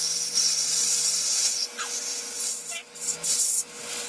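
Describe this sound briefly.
Slow-speed dental polishing handpiece with a prophy cup running steadily on the teeth: a constant high hiss with a steady whine underneath.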